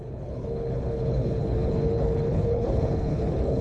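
Vacuum cleaner running with a steady, unchanging hum, over a low rumble.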